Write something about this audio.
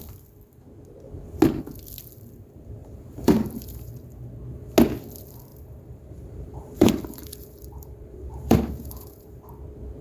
Sound effects > Objects / House appliances
Knocking Sand from Boots
Kicking the dirt off a pair of riding boots. You can hear the remnants between each hit.